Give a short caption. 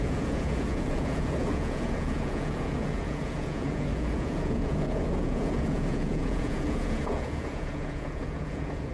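Jeep Wrangler driving slowly through a brick-lined railway tunnel: its engine running steadily, with tyre noise over the wet, puddled floor.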